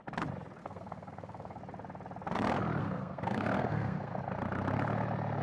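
An engine starting suddenly and running, revved up about two and a half seconds in and again a second later.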